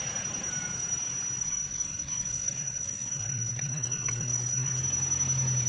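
A steady low hum that grows louder about halfway through, with a constant thin high-pitched whine and a few faint ticks.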